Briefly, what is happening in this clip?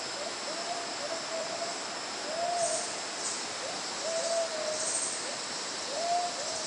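Repeated hooting calls from a jungle animal.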